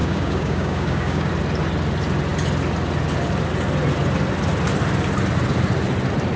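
Steady low engine hum with street background noise and a few light clicks.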